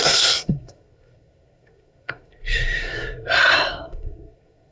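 A young woman crying: a sharp gasping breath right at the start, then two long sighing breaths about three seconds in.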